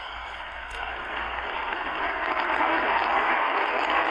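Medium-wave static hiss from a Tecsun PL-310ET portable radio's speaker, tuned to 590 kHz AM where a weak, distant daytime signal is buried in the noise. The hiss grows steadily louder, with a couple of faint clicks.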